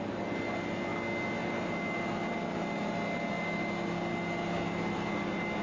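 Steady machine drone with a thin, constant high whine, from the shop's refrigeration and air-handling equipment.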